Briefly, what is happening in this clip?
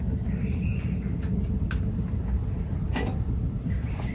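Light clinks and scrapes of metal camp cookware being handled, with a couple of sharper knocks, over a low steady rumble; birds chirp faintly now and then.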